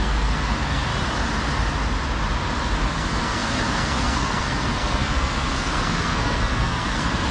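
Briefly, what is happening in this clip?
Steady road traffic on a rain-wet city street: a continuous hiss of tyres on wet asphalt over a low engine rumble from passing cars.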